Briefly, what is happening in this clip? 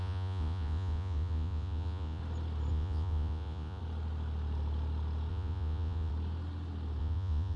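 Massey Ferguson 9500 tractor's diesel engine running steadily under load as it pulls a tiller through the soil.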